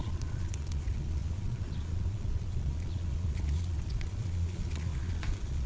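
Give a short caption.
Budgerigars pecking and husking seed from a palm: many small, irregular clicks and crackles of beaks on seed, over a low steady rumble.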